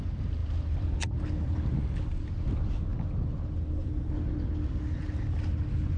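A boat's motor running steadily, with a sharp click about a second in.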